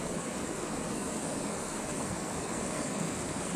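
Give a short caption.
Whitewater rushing steadily through the rapids of an artificial slalom kayak course, a constant loud churning of foaming water.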